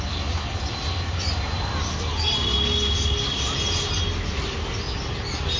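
Steady background noise with a low rumble. About two and a half seconds in, a high, thin steady whistle sounds for nearly two seconds.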